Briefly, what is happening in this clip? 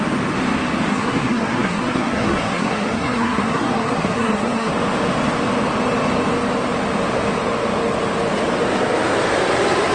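A Challenger MT875E track tractor's 16.8-litre AGCO Power V12 diesel working under load as it pulls a 34-foot Wishek disk through corn stubble: a loud, steady engine drone mixed with the noise of the tracks and disk blades in the soil.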